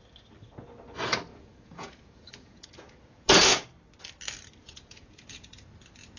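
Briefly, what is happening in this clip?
Metal tools and engine parts clinking and clattering as they are picked up, set down and fitted on a steel workbench.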